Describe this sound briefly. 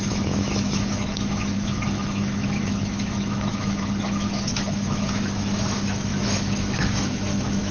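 Water trickling and dripping steadily in a nano cube reef aquarium's circulation, over a steady low hum.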